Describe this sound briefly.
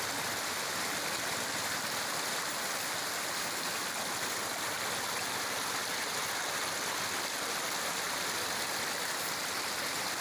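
Shallow river rushing over boulders in rapids: a loud, steady rush of water.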